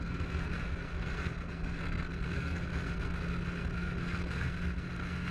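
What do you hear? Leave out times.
De Tomaso Pantera's 351 Cleveland V8 running at a steady freeway cruise, its drone holding one pitch, mixed with heavy wind and tyre noise on a camera mounted outside the car.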